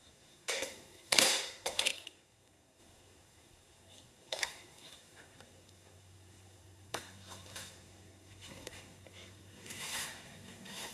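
Clattering and clinking of TV parts being handled and set down as flat-screen LCD/LED TVs are taken apart, in several short bursts. A low steady hum starts about six seconds in.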